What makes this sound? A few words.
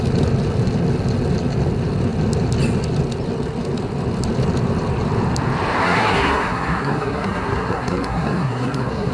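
wind noise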